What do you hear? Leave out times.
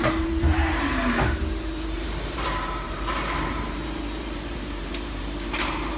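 CNC vertical milling machine's spindle spinning a stirrer in a glass of coffee.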